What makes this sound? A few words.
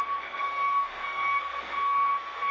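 backup alarm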